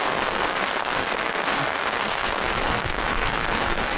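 Heavy rain drumming on the fabric canopy of an angler's brolly shelter, heard from inside. The patter grows louder about two seconds in, with quick sharp drop ticks.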